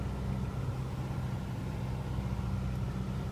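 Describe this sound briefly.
Piper PA-28's single piston engine and propeller droning steadily, heard inside the cockpit on final approach with power reduced for landing.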